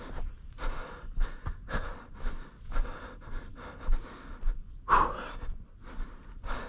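A runner's heavy breathing, panting about once a second, with one louder exhale about four and a half seconds in. Regular footfalls thud underneath, about twice a second.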